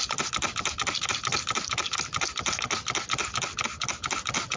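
Rapid, irregular clicking and crackling, about a dozen small clicks a second: a wet, gritty quartz crystal being rubbed and turned between the fingers close to the microphone.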